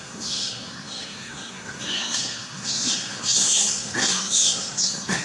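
A run of short, harsh, high-pitched animal chirps and squawks, coming quicker and louder in the second half, with a couple of sharp falling squeaks.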